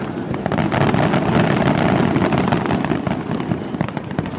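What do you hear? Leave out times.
Fireworks finale.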